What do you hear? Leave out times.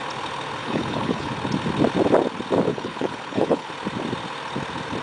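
Heavy diesel truck engines idling steadily.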